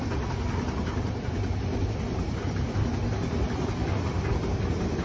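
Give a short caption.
Harz narrow-gauge steam train running, heard from the first coach behind locomotive 99 7245-6, a metre-gauge 2-10-2 tank engine: a steady rumble of the wheels on the rails and the working locomotive.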